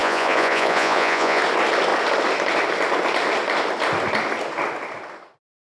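Audience applauding steadily, many hands clapping at once; the applause fades and cuts off about five and a half seconds in.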